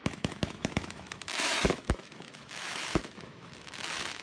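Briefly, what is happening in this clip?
Consumer fireworks cake firing.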